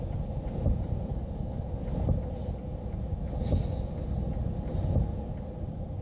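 Steady low rumble of a running vehicle, with a soft thump about every second and a half.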